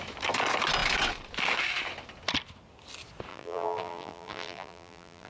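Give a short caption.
Steel trellis wire rasping as it is pulled through a wooden post.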